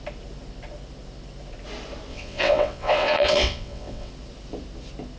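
Dice shaken in cupped hands, a rattling clatter of about a second starting about two and a half seconds in, after a few faint clicks of game pieces on the board.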